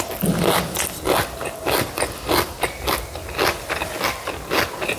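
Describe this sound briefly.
Close-miked chewing of a mouthful of rice and curry eaten by hand, with many small sharp mouth clicks.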